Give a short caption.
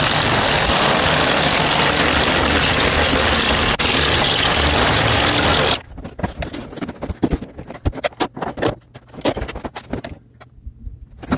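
A power tool cutting a Hardie fiber cement plank lengthwise into strips along chalk lines.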